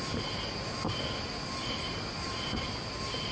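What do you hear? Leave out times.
Insects chirping steadily.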